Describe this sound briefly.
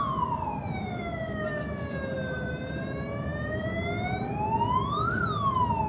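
Wailing siren.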